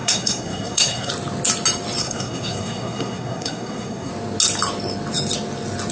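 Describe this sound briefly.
Spoon and plates clinking during a meal.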